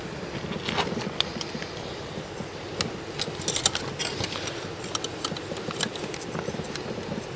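Wire grill basket clinking and rattling as its top is closed down and clamped over whole fish: irregular light metallic clicks, a few sharper ones, over a steady low background noise.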